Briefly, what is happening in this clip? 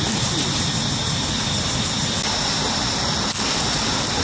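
Steady outdoor background noise: a low rumble with a faint, steady high tone above it and a few sharp clicks.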